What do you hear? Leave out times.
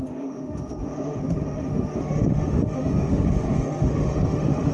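Wind buffeting the microphone of a camera following an electric unicycle ride, a dense low rumble that grows louder as the riding speed builds.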